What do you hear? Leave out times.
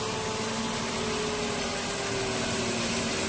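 Loaded multi-axle lorry's diesel engine working hard on a dusty hill road, its note rising and falling as it pulls.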